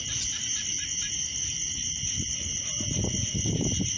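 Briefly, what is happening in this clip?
A steady chorus of chirping insects, typical of crickets.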